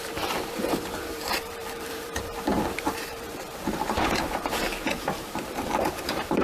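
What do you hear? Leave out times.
Handling noise as wiring is tucked in and a boat's switch panel is pushed into place: scattered knocks and rubbing.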